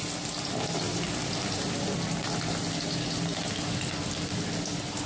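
Chopped onions frying in hot oil in a kadai, just added: a steady sizzling hiss with many fine crackles.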